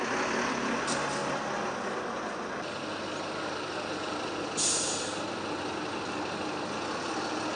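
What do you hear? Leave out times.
Street traffic running steadily.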